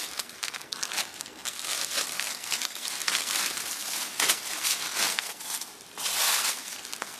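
Plastic packaging crinkling and rustling as a garment is pulled out of a poly mailer bag and its clear plastic wrapper, with a louder burst of crinkling about six seconds in.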